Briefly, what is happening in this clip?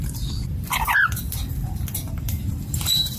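Cockatiels chirping in the background while steel food bowls clink and scrape on a tile counter.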